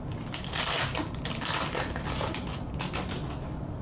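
Hockey trading cards being shuffled and flicked through by hand: a quick, irregular run of light clicks and rustles, loudest about one to two seconds in.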